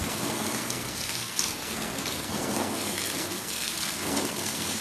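Water sprayed from a hose onto wire-mesh animal cages and their floors, a steady hiss and patter like heavy rain. A brief low thump comes right at the start.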